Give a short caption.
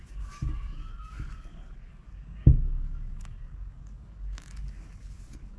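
Handling noise from hand-sewing a fabric lining with needle and thread: faint short clicks and rustles over a low steady background rumble.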